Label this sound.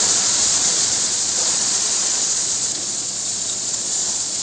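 griddle sizzle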